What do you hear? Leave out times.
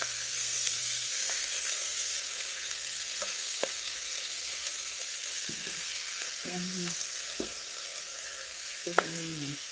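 Chopped tomatoes, carrots and bell pepper sizzling in hot oil with onions in a frying pan, loud as they go in and settling to a steadier sizzle. A metal spoon scrapes the plate and clinks against the pan as the vegetables are pushed in and stirred.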